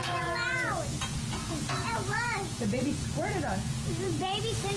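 Food sizzling on a steel teppanyaki griddle, with a few sharp clicks of the chef's metal spatula against the steel. Short high-pitched children's voices call out over it now and then.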